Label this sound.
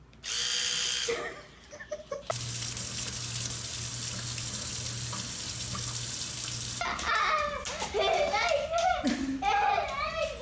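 water tap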